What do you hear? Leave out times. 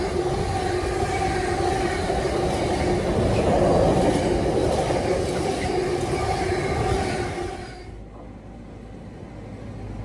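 A Freightliner Class 66 diesel locomotive.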